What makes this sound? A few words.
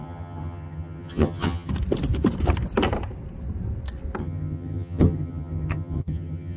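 wind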